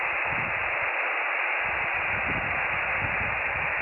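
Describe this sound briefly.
Steady hiss of receiver noise from a microwave amateur radio transceiver's loudspeaker, with no signal in it.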